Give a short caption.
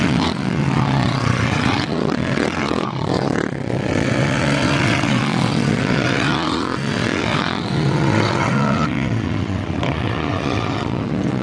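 Classic motocross bikes racing on a dirt track. Their engines rev up and fall away again and again, with several bikes heard over one another.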